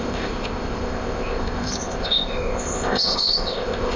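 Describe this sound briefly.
Steady hum of a colony of black honeybees (dark European honeybee) crawling and fanning on an open brood frame.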